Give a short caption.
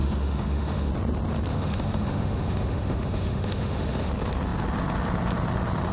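Steady low drone of city traffic and engines.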